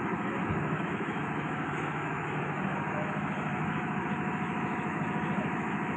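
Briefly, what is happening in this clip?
Steady mechanical drone, even in loudness.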